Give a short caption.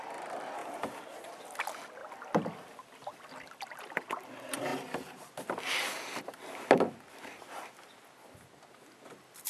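Water splashing and lapping against a small boat's hull in irregular bursts as it is paddled, with a few sharp knocks now and then.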